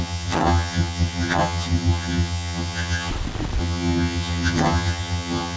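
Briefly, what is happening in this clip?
Two puppies rooting through toys on a rag rug: a low rustling with four sharp clicks.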